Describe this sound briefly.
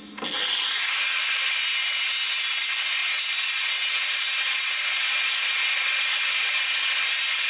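Angle grinder with a sanding disc grinding a steel weld flush.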